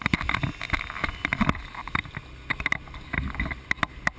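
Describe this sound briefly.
Wind buffeting and crackling on a motorbike-mounted camera's microphone over the hum of the engine while riding.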